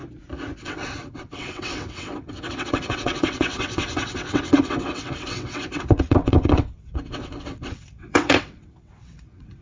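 A fine-tip glue pen scratching across paper in many quick strokes as glue goes onto a small die-cut cardstock tree. The strokes stop about six and a half seconds in, and a few handling bumps on the paper follow, the sharpest one near the end.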